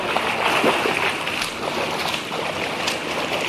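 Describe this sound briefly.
Swimmers splashing in pool water.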